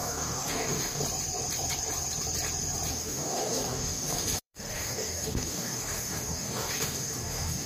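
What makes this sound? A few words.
chicken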